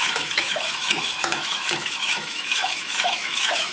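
Metal spoon stirring tomato sauce in a stainless steel saucepan, with soft scrapes and light ticks against the pan over a faint steady hiss from the sauce heating toward a boil. The sound cuts off just before the end.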